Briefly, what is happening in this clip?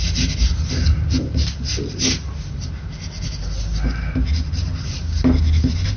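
Pencil strokes on paper on a clipboard: faint, irregular scratching and rubbing as lines are sketched.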